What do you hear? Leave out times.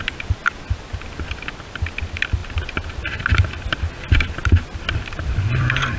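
A small non-motorized boat being paddled on a lake.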